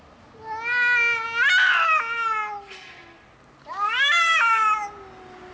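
Domestic cats yowling at each other in a territorial standoff: two loud, wavering yowls, the first starting about half a second in and the second about three and a half seconds in, then a quieter long low call that slowly slides down in pitch.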